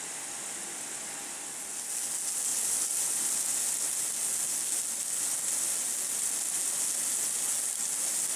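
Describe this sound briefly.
Food sizzling in oil in a frying pan: bacon strips, fries and a raw hamburger patty in turn, a steady hiss that shifts in loudness at each change of food.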